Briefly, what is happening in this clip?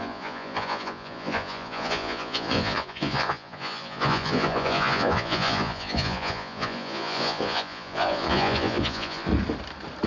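Irregular knocks, scuffs and scrapes of someone moving over loose rock and old mine timbers.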